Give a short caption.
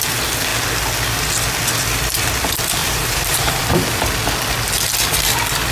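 Crumpled aluminium foil rustling and crackling as a foil-wrapped fish is peeled open with a metal spatula and fingers in a steel wok.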